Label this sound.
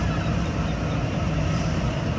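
truck engine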